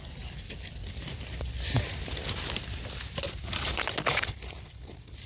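Rustling and crackling of leaf litter and soil as termite mushrooms are dug up and picked by hand, with a quick run of sharp snaps and crackles about three seconds in.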